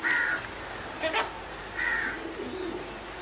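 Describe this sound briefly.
Birds calling.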